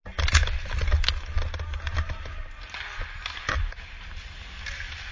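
Hockey skates scraping and carving on rink ice, with a heavy low rumble from the moving body-worn camera and scattered sharp clacks.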